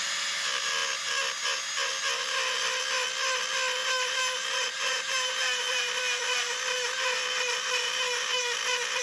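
Dremel rotary tool with a grinding wheel spinning up to a steady high whine and grinding paint off to bare metal on a truck door pillar. Its pitch sags and wavers under load, rises again near the end as the wheel comes off the metal, and then it stops.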